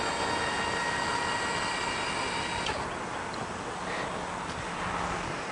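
Electric engine-hatch lift motor on a boat whining steadily as the hatch rises, then stopping with a small click about three seconds in. Faint hiss follows.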